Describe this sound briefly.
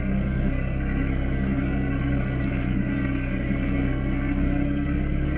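ATV engine running under way.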